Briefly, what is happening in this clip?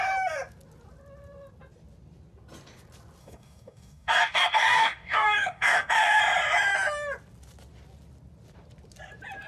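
Gamefowl roosters crowing.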